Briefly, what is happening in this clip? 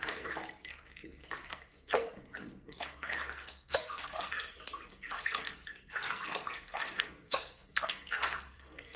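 Water splashing and sloshing in a tub during a baby monkey's bath, in irregular bursts with short pauses between them.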